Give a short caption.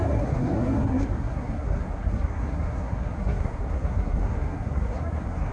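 Small birds chirping briefly several times over a steady low rumble.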